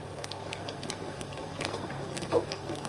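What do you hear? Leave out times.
A man gulping beer straight from a bottle: faint swallowing and wet mouth clicks.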